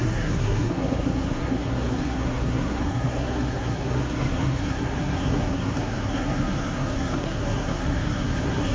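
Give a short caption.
Quad bike (ATV) engine running steadily while riding over a rough forest track.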